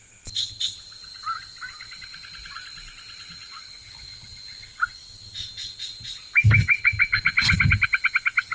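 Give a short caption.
Forest wildlife calling.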